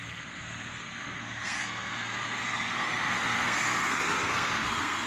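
A motor vehicle's engine running with a steady low hum, growing louder to a peak about three and a half seconds in and then easing, like a vehicle going by.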